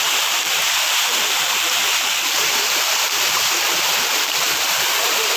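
Small waterfall spilling over rock into a pool: a steady rush of falling water.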